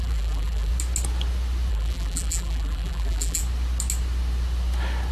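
Computer mouse buttons clicking faintly, in close pairs about every second, five pairs in all, over a steady low electrical hum.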